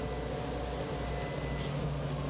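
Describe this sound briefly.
Steady, loud machinery din of a purse seiner's diesel engines and hydraulic deck gear while the brail of sardines is worked and hoisted by crane.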